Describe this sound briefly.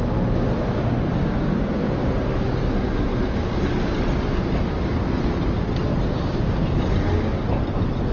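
Steady city street traffic and road noise heard from a moving bicycle, with a dense low rumble of wind on the microphone.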